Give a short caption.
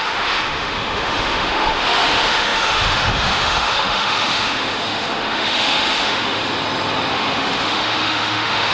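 Fendt 936 Vario tractor running steadily under load as it pulls a ridger through sandy soil to form carrot beds.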